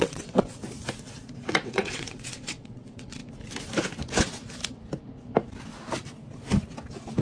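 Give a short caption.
Unboxing sounds: a box cutter slicing the tape on a cardboard box, and cardboard and paper packing being torn and rustled. Between them come sharp taps and knocks as items are handled and set down on a wooden table.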